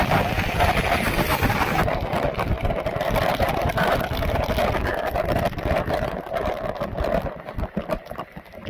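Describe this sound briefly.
Fast mountain stream rushing over boulders in a steady roar of water.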